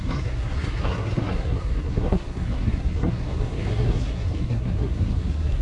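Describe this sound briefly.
Downhill mountain bike rolling fast over a dirt and gravel trail, with steady wind rumble on the microphone and scattered sharp knocks and rattles from the bike over bumps.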